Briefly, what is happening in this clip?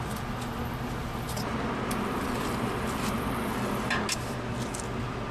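Soft yeast dough being lifted and scraped out of a stainless steel bowl with a plastic dough scraper, with a few sharp clinks and knocks of scraper and metal bowls.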